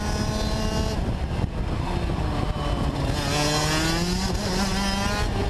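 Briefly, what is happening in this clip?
Rotax Max DD2 kart's 125cc two-stroke engine at racing speed, heard from the kart itself.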